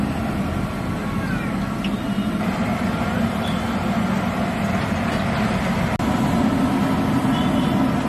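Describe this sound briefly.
Roadside street noise with passing traffic, mixed with oil sizzling in a large kadhai as batter-coated vadas deep-fry.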